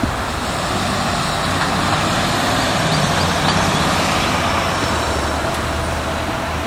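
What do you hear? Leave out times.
Road traffic.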